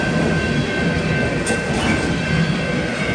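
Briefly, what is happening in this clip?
Empty coal cars of a freight train rolling past with a steady rumble and a thin, steady high squeal from the wheels.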